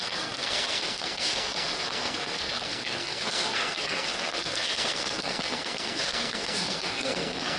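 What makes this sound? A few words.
footsteps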